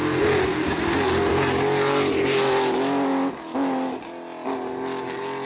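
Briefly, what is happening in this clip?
Classic Porsche 911 rally car's air-cooled flat-six engine revving hard.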